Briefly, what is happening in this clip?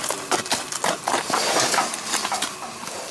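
A donkey's hooves stepping and scraping on stony, gravelly ground.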